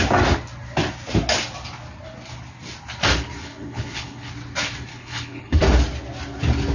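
A series of knocks and bumps from objects being handled, shifted and set down on shelves or cupboards, about seven in all, the loudest a heavy bump about six seconds in.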